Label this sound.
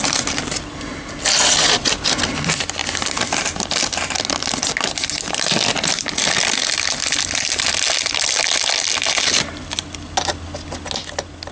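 plastic packaging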